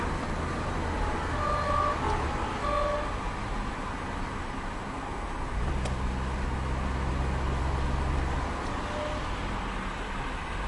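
Inside a car driving at highway speed, heard through a dashcam: a steady low engine hum and tyre and road noise. A little past halfway a stronger, deeper engine drone comes in and lasts about three seconds.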